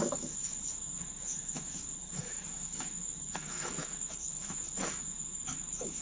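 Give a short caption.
Steady, unbroken high-pitched drone of a chorus of insects, with a few scattered knocks.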